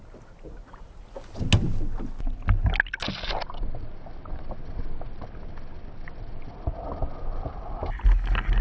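A landing net splashes into lake water, then a muffled, dulled underwater sound while the net-mounted camera is under the surface. Fuller splashing comes back near the end as the net lifts out.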